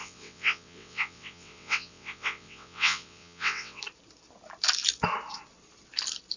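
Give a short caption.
A person eating fried fast food, chewing and biting onion rings and fries with repeated crisp crunches and wet mouth sounds.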